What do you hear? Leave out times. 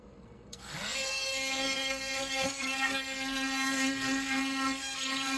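Cordless oscillating multi-tool cutting into the wall with a steady buzz.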